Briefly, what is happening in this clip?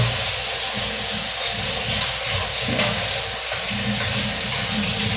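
Kitchen faucet running steadily into a stainless steel sink while dishes are rinsed and rubbed by hand, with small knocks of dishware.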